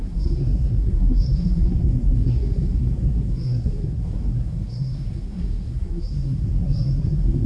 Charleroi, Belgique - Common Redstart
Into the 'AGC Roux' abandoned factory, an angry Common Redstart, longly shouting on different places of a wide hall.
Charleroi, Belgium